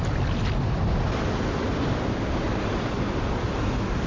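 Ocean surf breaking over a rocky lava shoreline, a steady wash of rushing water, with wind buffeting the microphone.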